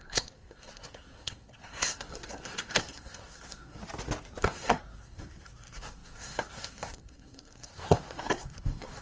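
A cardboard box being opened and a keyboard in clear plastic wrap handled and slid out, with the film crinkling and the cardboard scraping in irregular bursts and sharp clicks.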